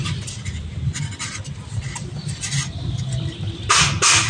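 Grafting film (parafilm) being stretched and wound around a grape graft union: soft rubbing and rustling of the film on the stem and fingers, with a few louder rustles about four seconds in.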